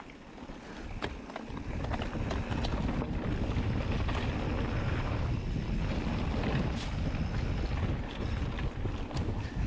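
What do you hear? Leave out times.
Wind rushing over a helmet or body-mounted GoPro's microphone during a fast downhill mountain-bike run on dirt, with scattered clicks and knocks from the bike over rough ground.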